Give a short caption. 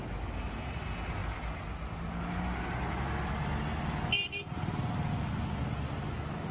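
Road traffic from a slow convoy of heavy trucks: diesel truck engines running with motorcycles and cars passing close by, several short horn toots, and one sharp knock late on.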